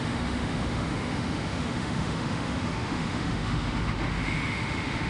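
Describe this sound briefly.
Reject separator in a waste-paper pulping line running steadily, a continuous mechanical noise with a low hum.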